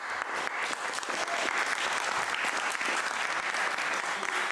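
Audience applauding: dense, steady clapping that starts at once and keeps an even level throughout.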